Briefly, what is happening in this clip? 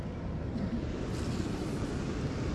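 Steady wind rumbling on the microphone.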